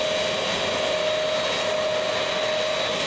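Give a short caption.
Lockheed C-5 Galaxy's turbofan engines running on the ground as the aircraft taxis: a steady, loud jet roar with a continuous high whine on top.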